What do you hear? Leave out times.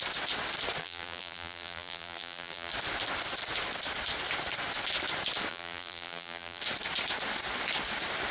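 Steady rain falling, an even hiss with many sharp drop ticks scattered irregularly through it.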